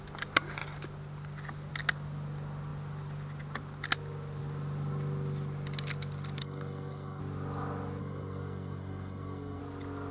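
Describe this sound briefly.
Utility-knife blade cutting into a wooden walking stick.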